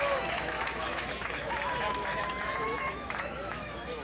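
Audience clapping, with voices talking and calling out over it, including one long drawn-out call in the middle.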